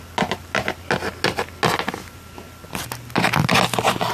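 Irregular light taps and clicks from plastic Littlest Pet Shop figures being handled and moved about on toy furniture, with a denser, louder cluster of clicks about three seconds in.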